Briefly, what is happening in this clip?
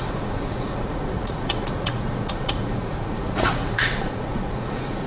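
Light, sharp plastic clicks, about fifteen at irregular spacing, from a small ABS folding LED camping lantern being handled.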